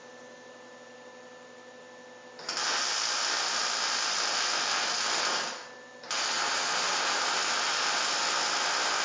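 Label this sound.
MIG welder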